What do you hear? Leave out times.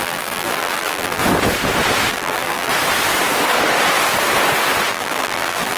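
Ocean surf washing onto a sandy beach in a steady rush, with wind buffeting the microphone.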